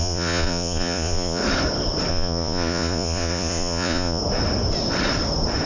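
Insects chirring in the woods: a steady high buzz that swells and fades about twice a second.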